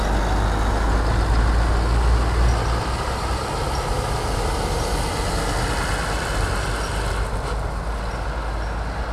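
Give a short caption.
Heavy trucks driving past one after another, their diesel engines rumbling steadily with rising pitch as they accelerate.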